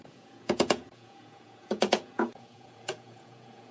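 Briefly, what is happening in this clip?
Sharp knocks of metal on a pine board on the workbench: three quick knocks.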